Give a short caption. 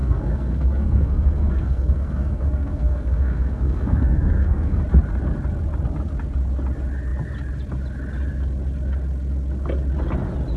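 Car driving slowly on a rough town road, heard inside the cabin.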